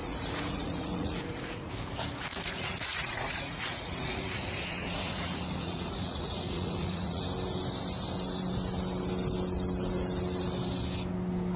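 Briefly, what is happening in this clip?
Aerosol can of Rust-Oleum metallic gold spray paint hissing as paint is sprayed onto the mirror frame.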